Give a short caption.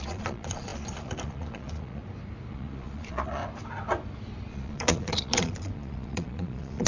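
Small metal nuts, lock washers and flat washers clicking and clinking as they are picked up from a tabletop and threaded by hand onto mounting studs.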